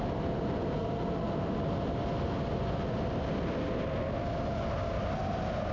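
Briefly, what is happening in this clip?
FPV freestyle quadcopter's four iFlight Cyber Xing 2207.5 1777kv brushless motors and props whining at a steady cruise pitch, with small pitch wobbles as the throttle shifts, heard over rushing air on the onboard camera's microphone.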